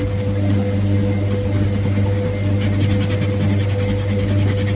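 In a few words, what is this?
pencil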